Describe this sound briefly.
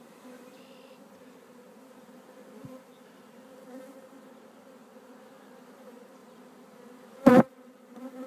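Honeybee swarm humming steadily.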